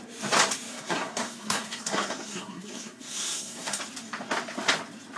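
English bulldog rummaging in a torn bag of dry dog food. The bag crinkles and the kibble crunches in irregular bursts of sharp clicks and rustles.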